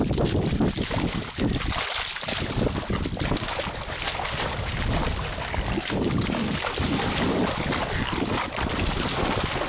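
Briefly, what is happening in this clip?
Close, loud splashing and churning of river water as a French bulldog thrashes and swims about right at a phone's microphone, with heavy low rumble on the microphone.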